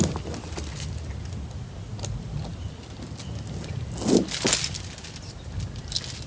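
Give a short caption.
Steel choker chain clinking and rattling in short scattered bursts as it is wrapped around a log.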